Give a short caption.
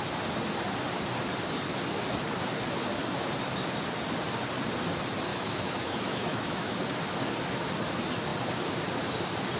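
Small rocky mountain stream splashing down a series of little falls: a steady, continuous rush of water. A few faint high chirps come through now and then.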